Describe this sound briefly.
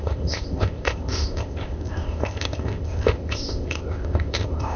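Close-miked eating sounds: a man chewing mouthfuls of rice and mutton curry, with many sharp, wet mouth clicks and smacks at an irregular pace.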